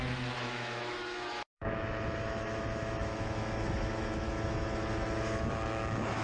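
Paramotor engine and propeller running steadily at high power. The sound cuts out for a split second about one and a half seconds in, then carries on.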